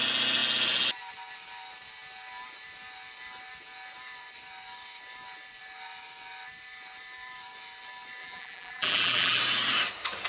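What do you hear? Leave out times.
Slow-spinning rotary car polisher with a foam pad buffing car polish into an acrylic turntable lid.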